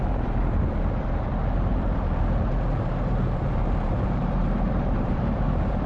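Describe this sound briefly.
Cessna 175's piston engine and propeller running on a ground run.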